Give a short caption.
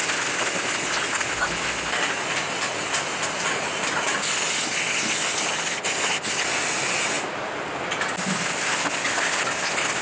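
Aerosol spray-paint can hissing as engine parts are spray-painted.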